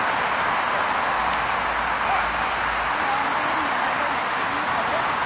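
Steady city street ambience: a constant wash of distant traffic noise, with no single sound standing out.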